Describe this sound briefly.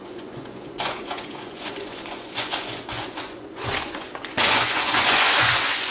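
Crinkling and rustling of a foil trading-card pack wrapper being handled and torn open.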